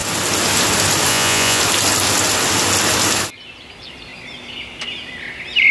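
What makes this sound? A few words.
birds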